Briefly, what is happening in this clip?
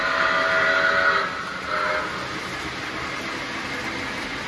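Lionel O-gauge Polar Express model train running on the track with a steady rumble. The steam locomotive's whistle sounds in several short blasts.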